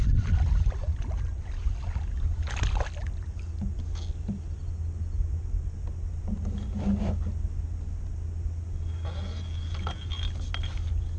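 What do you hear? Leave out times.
Knocks and rattles of a fishing rod, reel and hands against a kayak as a small bass is reeled in and landed.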